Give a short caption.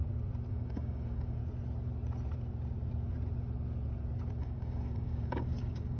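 Steady low hum, with a few sharp clicks and light metallic rattling as wire leads and a screwdriver are worked into the screw terminals of an electrical control panel.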